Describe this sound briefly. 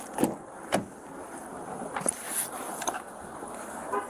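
Handling noises as bags are loaded into a car: a few sharp clicks and knocks.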